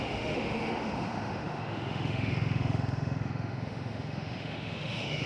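Small motorbikes and a pickup truck passing close by on a dirt road, engines running, with a low engine hum that swells as each vehicle goes past.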